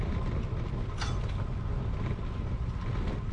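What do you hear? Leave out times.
Ride noise from a road bike in motion: wind rushing over the microphone and tyres rolling on rough asphalt, a steady low rumble with a few sharp clicks from bumps.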